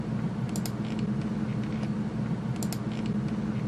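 Computer mouse clicking in two short quick clusters, about a second in and near three seconds in, over a steady low hum.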